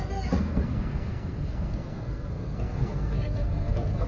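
Busy exhibition-hall ambience: steady background crowd chatter over a low rumble, with a nearby voice briefly in the first second.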